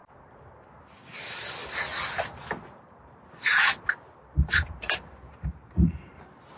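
Soft rubbing for about a second, then a few light knocks and clicks, from handling around a closed pickup truck tailgate and bed.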